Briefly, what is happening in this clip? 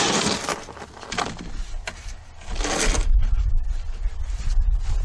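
Scraping and rustling with a few sharp knocks, as a person shifts about and handles tools under a raised van.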